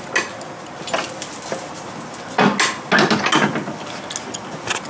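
A gate being shut and latched: a run of light metallic clicks and rattles, with a loud clatter of several strokes about two and a half seconds in.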